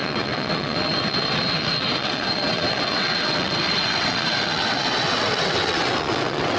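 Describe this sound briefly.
Boeing 747 jet engines on landing approach: a loud, steady jet noise with a high whine that slowly falls in pitch.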